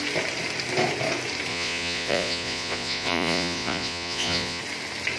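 Chopped onions and whole cumin seeds sizzling in hot oil in a steel pot, a steady hiss with small crackles. A single sharp knock about three seconds in.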